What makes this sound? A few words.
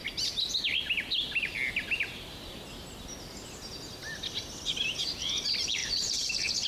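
songbird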